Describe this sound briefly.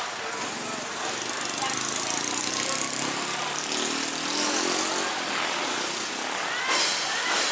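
Busy night-street ambience: motorbikes and a pickup-truck taxi passing close by on the road, with voices of people walking nearby.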